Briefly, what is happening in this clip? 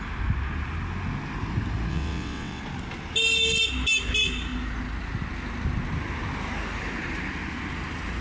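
City street traffic rumbling steadily.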